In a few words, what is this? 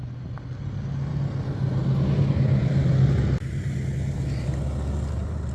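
car engine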